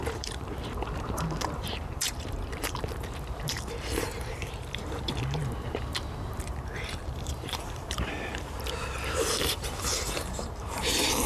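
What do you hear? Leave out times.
People eating spicy braised chicken: chewing and biting, with sharp clicks of chopsticks against bowls and the pan throughout.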